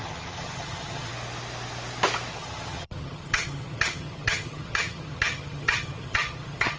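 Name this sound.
knocking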